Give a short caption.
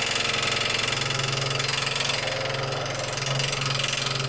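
Electric scroll saw running, its reciprocating blade cutting through old painted scrap wood with a steady machine hum.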